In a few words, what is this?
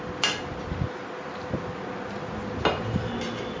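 dishes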